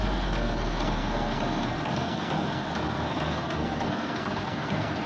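Combine harvester running while it cuts rice: a steady mechanical din from the engine and the header's drive chains, pulleys and reel. A deep low rumble underneath fades out about one and a half seconds in.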